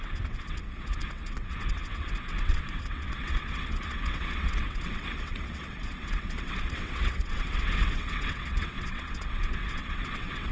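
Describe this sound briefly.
Wind buffeting the microphone with a steady low rumble and uneven jolts from travelling at speed over a rough dirt track.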